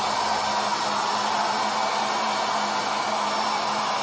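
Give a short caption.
Handheld electric paint sprayer running steadily, its motor giving a continuous whir with a constant low hum, while very little paint comes out of the nozzle.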